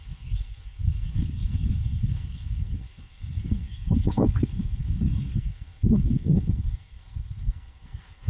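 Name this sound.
wind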